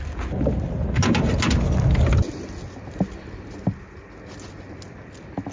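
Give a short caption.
A metal camp bowl clinks and rings as it is set down and handled. Later a dog laps water from a bowl, a quick run of light, repeated laps.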